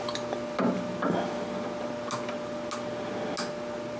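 Light clicks and knocks from hands working tooling at a metal lathe's carriage: two soft knocks about a second in, then three sharp ticks a little over half a second apart, over a faint steady hum.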